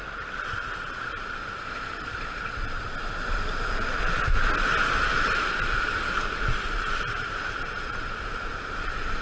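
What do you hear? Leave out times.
Whitewater rapids rushing and splashing around a plastic whitewater kayak, with water slapping the hull and paddle strokes, heard from a camera mounted on the boat.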